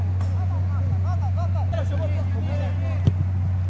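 Footballers shouting and calling to each other across the pitch over a steady low hum, with the sharp thud of a ball being kicked about three seconds in.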